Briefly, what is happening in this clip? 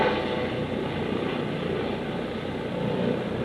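Helicopter heard from across the water, its turbine and rotor running as a steady drone that swells and eases a little while it sets down on a yacht's helipad.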